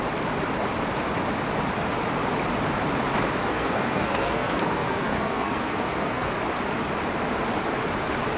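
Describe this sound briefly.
Steady rushing of a woodland stream flowing past a footbridge.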